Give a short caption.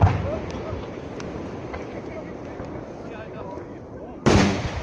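Fireworks display.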